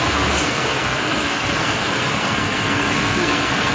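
A vehicle's engine idling while stopped: a steady, even running noise with a faint constant hum.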